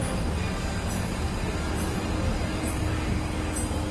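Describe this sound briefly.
Bus in motion heard from inside the cabin: steady engine and tyre rumble on a wet road.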